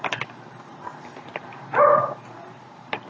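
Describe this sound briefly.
Scattered light clicks and taps of plastic being handled: a feeding syringe and food containers.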